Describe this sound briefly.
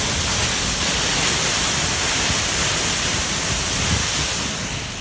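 Sea surf washing on a beach, a steady rushing hiss, with wind buffeting the microphone.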